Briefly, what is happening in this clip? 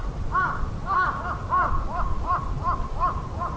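A crow cawing.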